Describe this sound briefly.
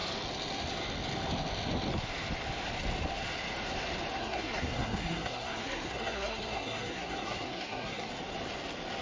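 Pulley wheels of a zipline bike rolling along a steel cable: a steady rolling, rushing noise with a faint steady whine.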